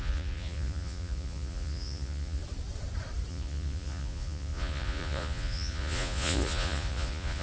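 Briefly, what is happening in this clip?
Hammock tree strap and quick-connect buckle handled and pulled tighter.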